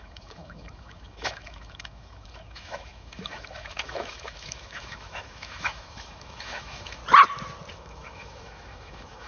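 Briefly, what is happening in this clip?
Small dogs barking in short, sharp yaps while playing.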